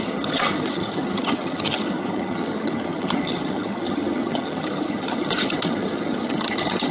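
Light scattered clicks and taps of trading cards being handled and set down. Then, near the end, the crinkling of a foil booster-pack wrapper handled in the hands, growing louder.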